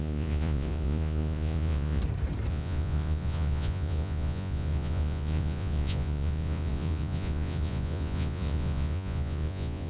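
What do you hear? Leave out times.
Soft-cloth car wash heard from inside the car: cloth wash strips and water spray rubbing and pattering on the car's body, a loud, steady low rumble with many small patters.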